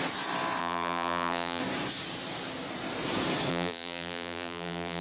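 Automatic vertical snack-packaging machines running: a dense, steady mechanical din with a sharp air hiss about once a second as the machines cycle. A brief steady whine sounds near the start.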